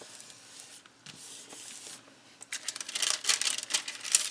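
Hands rubbing a paper cut-out flat on the page, a soft hiss, then tissue paper crinkling and rustling as it is handled, from about two and a half seconds in for nearly two seconds.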